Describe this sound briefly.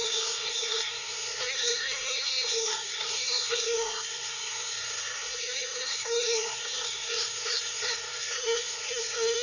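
Handheld rotary tool running at high speed with a small abrasive sanding bit held against carved wood, a steady high whine that wavers slightly in pitch as the bit is pressed in and eased off while rounding and smoothing the wood.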